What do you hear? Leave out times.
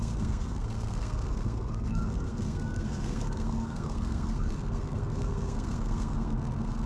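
EMS response car's siren heard from inside the cabin.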